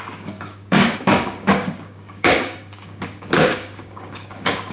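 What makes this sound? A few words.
food processor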